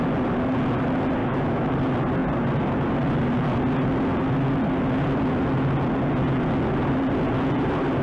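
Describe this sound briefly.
Moscow Metro train running at speed, heard inside the car: a loud, steady rumble of the wheels on the rails with a constant hum running through it.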